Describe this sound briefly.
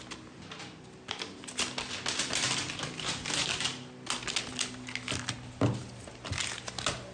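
Plastic wrap and bubble wrap crinkling and crackling as they are handled and pulled open, in quick irregular clicks.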